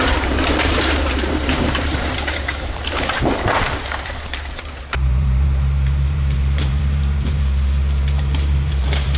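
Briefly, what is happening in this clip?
A tree coming down through neighbouring trees: a long run of branches cracking and snapping.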